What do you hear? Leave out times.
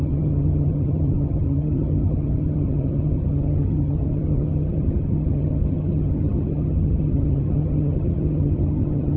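An Odakyu 60000-series MSE Romancecar electric train heard from inside the passenger cabin as it runs through a subway tunnel: a steady low rumble of wheels and running gear.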